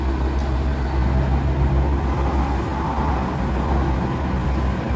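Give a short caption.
Cologne line 16 light-rail (Stadtbahn) car running, heard from inside the passenger compartment: a steady low rumble from the running gear, with faint whining tones above it.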